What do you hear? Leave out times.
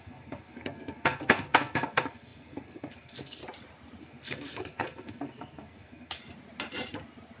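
A knife blade scraping and clicking against the side of a metal baking tin as it is run around the edge of a steamed dhokla to loosen it. Short strokes come in uneven groups.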